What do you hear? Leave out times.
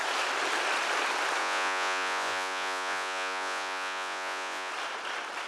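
Audience applauding.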